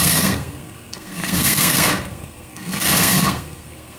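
Mill bastard file scraping across the sawn muzzle face of a steel SKS rifle barrel: three slow one-direction strokes, each about half a second long, one every second and a half. The face is being filed square and flat before sanding.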